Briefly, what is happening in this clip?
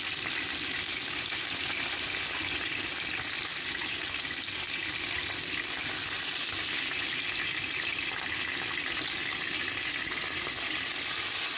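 Tuna pieces sizzling in hot frying oil in a frying pan, fried until lightly browned and being lifted out.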